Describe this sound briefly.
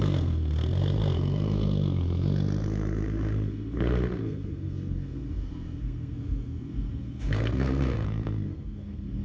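Volkswagen Mk4 GTI VR6 engine idling.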